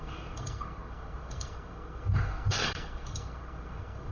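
Computer mouse clicking: a few faint clicks, then two sharper clicks about half a second apart a little past halfway, over a faint low hum of room tone.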